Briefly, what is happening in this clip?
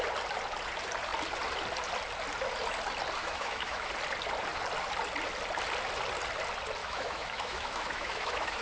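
Water falling close by onto a splashing pool, a loud, steady rush.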